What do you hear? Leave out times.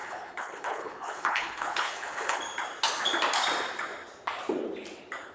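Table tennis rallies: a celluloid-type ball clicking off the table and the rubber-faced bats in quick, irregular runs, with pauses between points.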